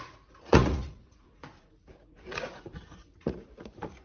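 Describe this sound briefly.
Cardboard filament box being handled and opened.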